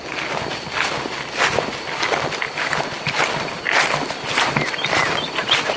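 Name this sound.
footsteps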